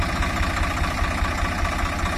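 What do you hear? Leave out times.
Swaraj 744 FE tractor's three-cylinder diesel engine idling steadily with an even low beat, the tractor stuck in mud.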